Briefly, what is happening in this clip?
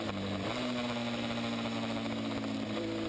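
Classic racing motorcycle engine at speed, heard from onboard.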